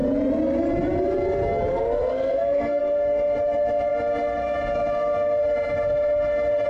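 Outdoor civil defense warning siren being tested, winding up: its pitch rises steeply and levels off about two and a half seconds in, then holds a steady wail on two tones a little apart.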